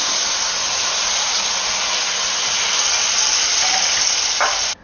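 Hot tempering oil with curry leaves and dried red chillies sizzling as it is poured onto a buttermilk gravy: a steady hiss that cuts off suddenly near the end.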